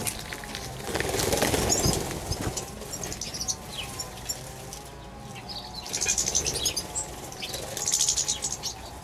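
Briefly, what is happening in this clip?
European goldfinches and a serin bathing in a shallow water dish: repeated bursts of wing-fluttering splashes.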